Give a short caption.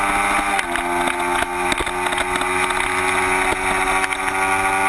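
Kawasaki Ninja 250's parallel-twin engine running hard at high revs, heard from a camera on the bike. Its pitch jumps abruptly a couple of times with gear changes and dips sharply.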